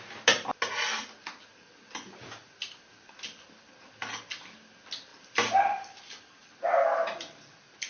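Spoons clinking and scraping on metal plates as people eat rice, in scattered sharp clicks, with a few short vocal sounds in between.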